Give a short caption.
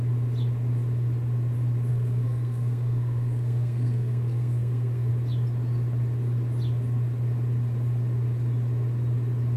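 Steady low electrical-type hum, with about four faint, brief high chirps spread across it.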